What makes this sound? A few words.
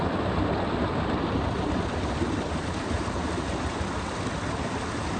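stream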